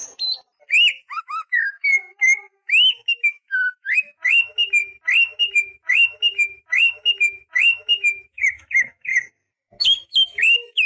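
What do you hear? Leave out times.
Male green leafbird (cucak ijo) singing.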